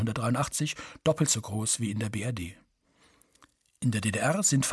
schnackenburg - deutschlandpolitisches bildungszentrum
Produktion: Deutschlandradio Kultur/Norddeutscher Rundfunk 2009
8 August 2009, 21:10